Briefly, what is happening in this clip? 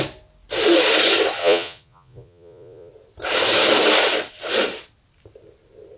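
A person with a stuffy head cold sneezing, four loud bursts with the last two close together, and faint congested breathing through the nose between them.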